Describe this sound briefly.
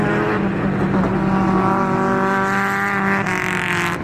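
Mini stock race cars' four-cylinder engines running together in a steady drone.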